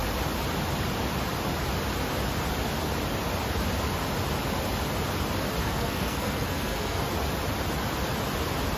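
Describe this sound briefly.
Steady rushing of water from an indoor surf machine's sheet wave, a thin sheet of water pumped at speed up an inclined ride surface, running evenly without a break.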